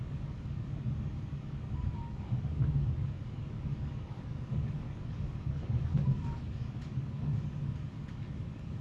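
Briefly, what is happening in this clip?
CFL regional express train running, heard from inside the carriage.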